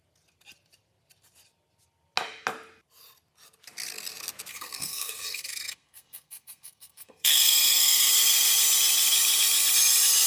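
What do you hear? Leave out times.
Workshop sounds of a wooden blank being prepared: knocks and rubbing of wood being handled.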